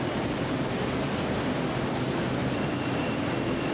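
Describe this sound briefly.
Elevated rail station platform ambience: a steady noisy hum with a few low steady tones.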